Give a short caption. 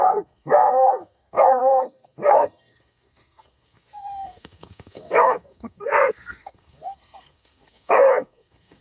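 Hunting dog, an American foxhound, baying on the trail as it nears the quarry's burrow.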